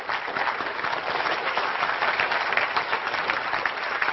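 Audience applauding: many hands clapping in a dense, steady patter that starts just as the talk ends.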